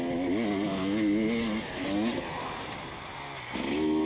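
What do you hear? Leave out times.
Enduro dirt bike engine heard close up, revving hard and dropping again and again as the throttle is opened and closed.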